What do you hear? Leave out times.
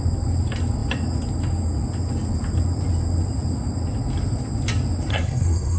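Insects outdoors giving a steady high-pitched drone over a low hum, with a few sharp metallic clicks and knocks from a wrench working on a bicycle's rear hub.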